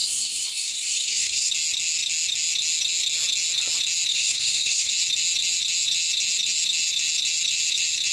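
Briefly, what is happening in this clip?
Chorus of insects, crickets or similar, trilling steadily and high-pitched.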